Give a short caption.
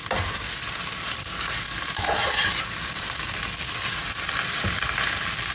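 Pork soup sizzling and bubbling in a wok, with a utensil stirring and clinking a few times.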